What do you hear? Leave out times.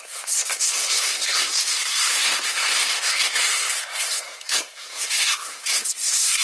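Folding pruning saw cutting into a wall of packed snow with rapid back-and-forth strokes; the dense snow cuts almost like styrofoam.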